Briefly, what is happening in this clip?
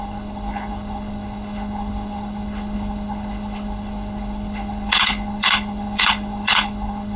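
Computer mouse button clicks, mostly quick double clicks.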